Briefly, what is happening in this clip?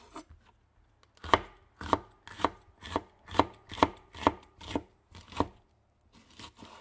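Chef's knife cutting a red bell pepper on a wooden cutting board: a long series of sharp knocks of the blade on the board, irregular.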